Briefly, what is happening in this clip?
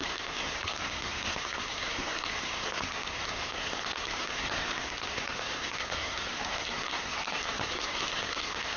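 Steady rain falling in a forest, with many irregular sharp ticks of single drops striking close by.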